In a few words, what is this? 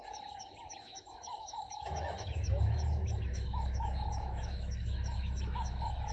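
frogs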